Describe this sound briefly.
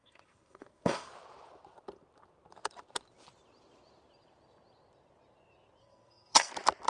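Derya TM22 LA-18 lever-action .22 LR carbine firing.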